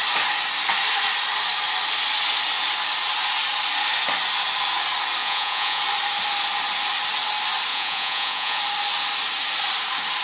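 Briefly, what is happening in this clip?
Battery-operated 1960s Nomura tin-plate Ford Thunderbird toy car running across a wooden floor: a steady high whir from its small electric motor and gears, with a few faint clicks.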